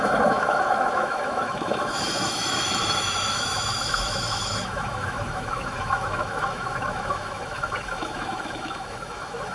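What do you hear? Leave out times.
Scuba diver breathing through a regulator underwater.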